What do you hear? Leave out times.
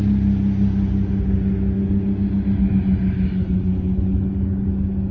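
Motorboat engines running at speed with a steady low drone over rushing water.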